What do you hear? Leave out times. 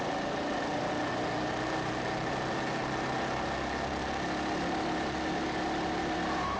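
Go-kart's small single-cylinder petrol engine running at speed. Its pitch slowly rises and falls several times as the kart accelerates and eases off through the track's curves.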